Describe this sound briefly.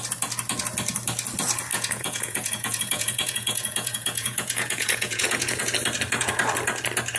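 Wilesco D11 live steam engine and its reduction gearing running, driving a model pump jack: a quiet, fast, even stream of light mechanical ticking.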